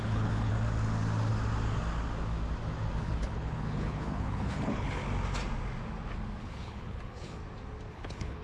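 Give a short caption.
A motor scooter's small engine running at idle, a steady low hum.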